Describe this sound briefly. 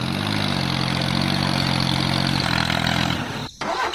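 Small motor of a miniature model tractor running steadily. The sound cuts off and changes abruptly several times, and one stretch holds a steady low hum.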